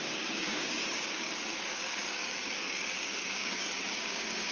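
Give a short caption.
Hand-held electric hair dryer blowing steadily on a silk screen to dry it: an even, unbroken motor-and-air rush.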